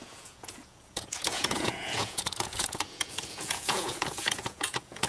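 Handling noise from a camcorder being picked up and carried: a quick, irregular run of clicks and knocks that starts about a second in.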